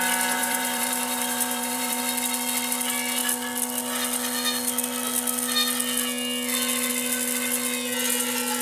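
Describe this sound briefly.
Autoharp strings set going by servo motors and chopsticks. One steady held tone sounds under a dense, rapid, motor-like rattle.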